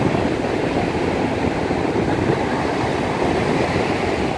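Ocean surf breaking and washing over the shallows, a steady rushing noise.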